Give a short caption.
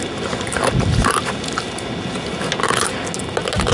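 Samoyed puppy gnawing a raw meaty bone: irregular crunches and bites of teeth on bone and meat, coming in uneven bouts with short pauses between.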